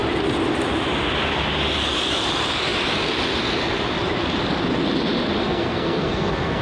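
The four LF507 turbofans of an Avro RJ85 on final approach, making a steady jet rumble with a faint high whine that swells in the middle.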